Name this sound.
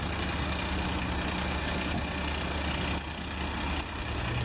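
siren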